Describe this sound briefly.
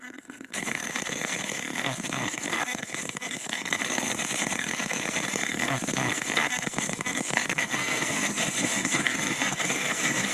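Spirit box (ghost box) radio sweeping and giving out rasping static through its small speaker.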